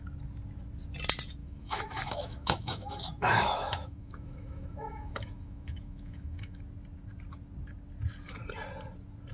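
Hand tools and small metal parts being handled: a sharp click about a second in, then a couple of seconds of clattering and scraping, then a few lighter knocks near the end, over a faint steady hum.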